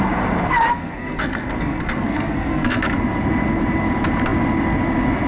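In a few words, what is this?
car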